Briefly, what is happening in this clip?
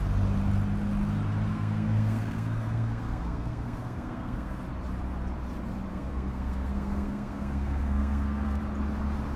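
Motor traffic in a town high street: vehicle engines running with a steady low hum and rumble, over the general noise of the street.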